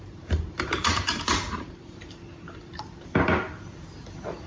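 Bench bottle capper crimping a crown seal onto a glass beer bottle: a quick string of sharp metallic clicks and clacks about a second in, then a single louder knock about three and a half seconds in.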